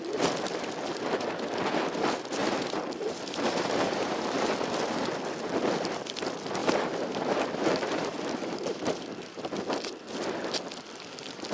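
Rain falling steadily, fairly loud, its level rising and falling irregularly.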